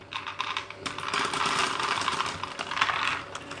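Small plastic Lego GBC balls poured by hand into the input tray of a Lego Great Ball Contraption module. They clatter and rattle against the plastic and each other for about three seconds, starting a moment in and thinning out near the end.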